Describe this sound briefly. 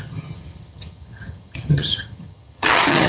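Scattered light clicks and taps of small metal hardware being handled as a lock nut is turned onto a threaded rod holding a bearing between fender washers.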